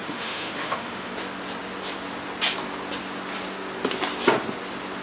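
A few brief rustles and knocks of someone moving about and handling things, over a faint steady hum.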